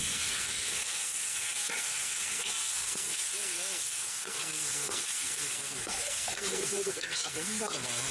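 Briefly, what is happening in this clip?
Steel spatula scraping and knocking against a large iron kadai as a spiced onion-tomato masala is stirred and fries with a sizzle.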